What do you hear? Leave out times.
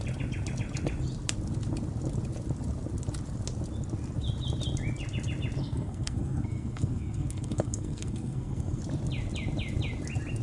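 Fire-pit fire crackling over a steady low rumble, with scattered sharp pops.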